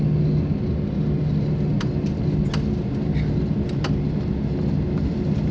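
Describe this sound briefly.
Airbus A320-family jet airliner heard from inside the cabin as it slows after landing and taxis off the runway: a steady rumble of engines and rolling with a held hum tone, and scattered short clicks and rattles.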